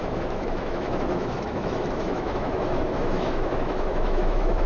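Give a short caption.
Steady rumble of a moving passenger train heard from inside the carriage, with a few faint clicks now and then.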